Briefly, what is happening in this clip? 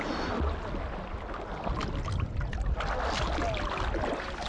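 Lake water splashing and sloshing close to the microphone as a swimmer paddles at the surface, with many small, sharp splashes.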